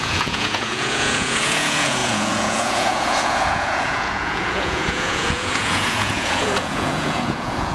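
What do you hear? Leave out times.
A modified car's engine revving hard as it accelerates away.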